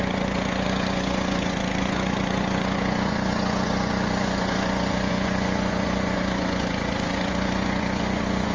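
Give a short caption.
Frontier OS23 portable band sawmill running steadily, its small gasoline engine driving the band blade through a log.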